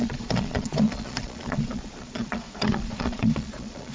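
Irregular knocks, taps and rustles of handling at a wooden lectern, picked up close by its microphone, with the loudest knock about three seconds in, over a low steady hum.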